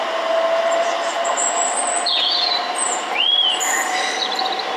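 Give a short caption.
Small birds chirping and singing in short calls and trills, over the faint sound of an electric multiple-unit train running away into the distance, its low whine rising slowly in pitch.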